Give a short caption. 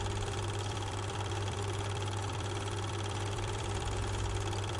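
Steady mechanical hum with a constant hiss, unchanging throughout, with a strong low drone and a few fixed higher tones.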